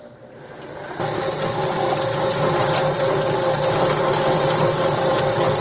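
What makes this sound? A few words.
chicken plucker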